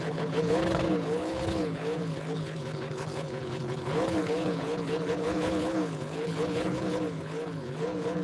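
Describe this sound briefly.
Car engine held at high revs during a burnout.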